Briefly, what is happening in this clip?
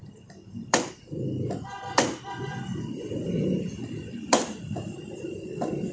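Claw hammer striking a scooter crash guard through a rag, driving it into the floorboard mounting.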